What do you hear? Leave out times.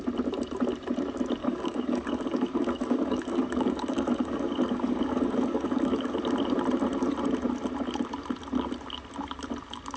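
Brewed coffee pouring in a thin stream from a drip coffee maker into a stainless steel mug, a steady splashing fill.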